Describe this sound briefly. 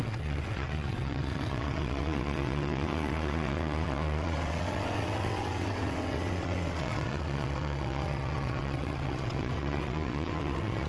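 A small vehicle engine running steadily and loudly, its pitch shifting a couple of times as the throttle changes.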